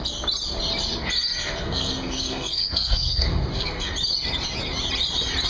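A small flock of rainbow lorikeets chattering, a dense, continuous stream of short, high chirps and squeals.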